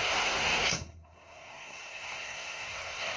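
Flywheel-type impact wrench running, its motor whining and rising in pitch as it spins up the flywheel. A sharp knock about a second in is the flywheel's locking teeth clamping onto the anvil and delivering its blow. The whine then drops and builds again as the flywheel spins back up.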